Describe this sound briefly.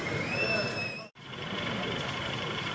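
Indistinct crowd chatter, many people talking at once.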